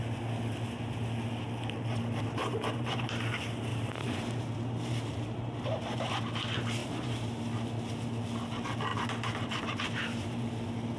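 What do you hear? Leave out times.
A steady low mechanical hum, with scattered knocks and scrapes of a knife and hands on a plastic cutting board as green bell peppers are cored and cut.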